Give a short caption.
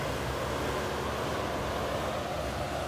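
Diesel engine of a JCB 3DX backhoe loader running under load as it pushes soil, its note rising and falling with engine speed and dropping briefly a few times.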